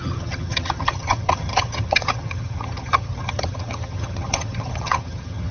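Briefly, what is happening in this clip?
Hands working on an e-bike's battery mount, controller box and wiring: scattered small clicks, taps and rattles of tools, plastic connectors and wires.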